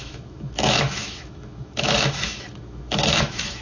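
Kitchen knife slicing through a red onion on a plastic cutting board: three slow cuts about a second apart, each a short scraping stroke.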